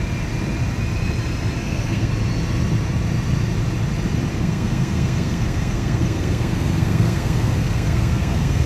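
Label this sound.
construction machinery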